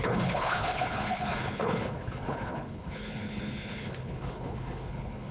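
Water running in a public restroom, with a few sharp knocks, stopping about two seconds in. About a second later comes a short buzzing electric whir lasting about a second.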